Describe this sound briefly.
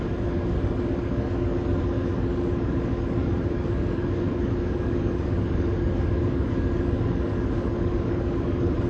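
Steady drone of running ship engine-room machinery, a continuous even noise with a low hum.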